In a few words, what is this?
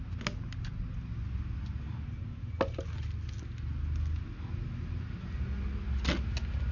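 firewood logs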